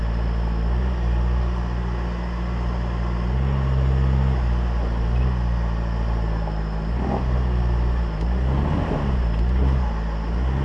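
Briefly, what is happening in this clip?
Nissan Patrol's ZD30 four-cylinder turbo-diesel engine running steadily at low revs as the four-wheel drive drives over a muddy, rutted track, its pitch stepping up and down with the throttle.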